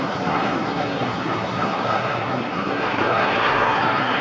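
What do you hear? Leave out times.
Embraer E175 regional jet coming in to land, its twin GE CF34 turbofans growing steadily louder as it approaches, with a faint engine whine over the rushing jet noise.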